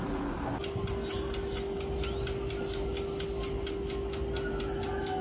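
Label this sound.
oven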